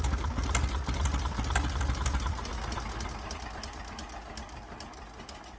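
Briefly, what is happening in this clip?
Engine of a 1919 Blackstone crawler tractor running with a steady low throb and sharp, regular firing knocks.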